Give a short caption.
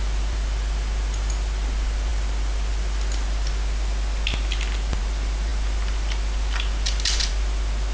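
Scattered computer mouse clicks and keyboard keystrokes over a steady low electrical hum.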